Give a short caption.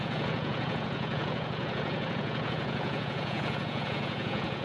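Sawmill running steadily, a constant mechanical drone with no pauses or changes in speed.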